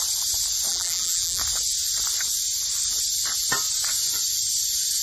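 Steady, high-pitched chorus of insects droning without a break, with a sharp click about three and a half seconds in.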